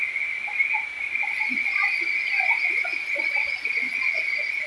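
Forest insects droning steadily at a high pitch, with a second, even higher-pitched insect joining about one and a half seconds in.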